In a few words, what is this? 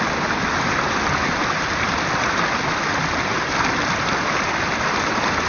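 stream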